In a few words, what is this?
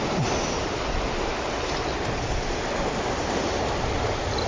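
wind and waves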